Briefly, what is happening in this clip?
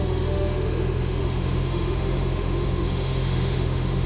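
Engine and road noise of a car heard from inside its cabin while driving slowly through town, a steady low hum.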